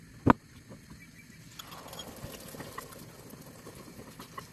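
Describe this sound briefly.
Cooking at a gas stove: a spoon knocking and scraping against cookware and a pot lid clattering.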